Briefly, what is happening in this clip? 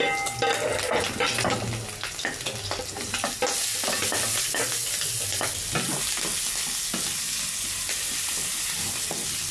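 Diced pork belly and minced garlic sizzling and crackling in oil in a non-stick wok, stirred and scraped with a wooden spatula.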